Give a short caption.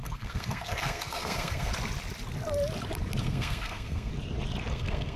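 Wind buffeting the microphone over a wash of water noise.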